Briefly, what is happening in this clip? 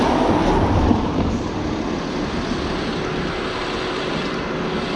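City street traffic: engines and tyres of passing cars and buses.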